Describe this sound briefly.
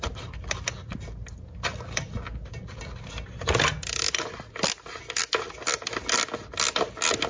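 Ratchet wrench on a long extension clicking as a bolt is run in.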